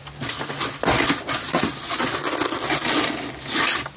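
Cardboard box and its packing insert being handled, with crinkling of the plastic bags around the speakers: a sharp knock about a second in, rustling and crinkling, and a louder rustle near the end.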